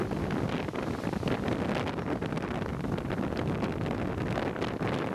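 Strong wind buffeting the microphone in uneven gusts, over the rush of heavy surf breaking against a rocky seawall.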